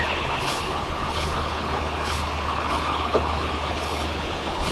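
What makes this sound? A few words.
livestock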